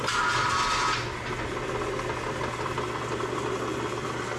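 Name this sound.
hoist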